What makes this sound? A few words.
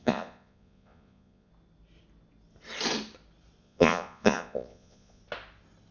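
cough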